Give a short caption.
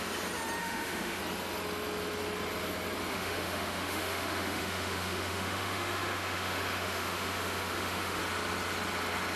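Heavy tipper trucks' diesel engines, a Mercedes-Benz Actros among them, running steadily as the trucks drive, with a low hum throughout.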